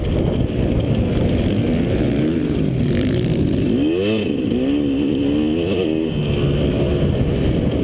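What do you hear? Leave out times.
Motocross bike's engine at racing speed, its pitch rising and falling again and again as the throttle is opened and shut and the gears change, heard from a camera mounted on the bike.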